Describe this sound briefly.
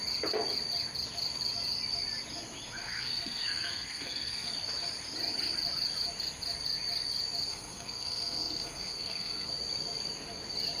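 Steady chorus of insects.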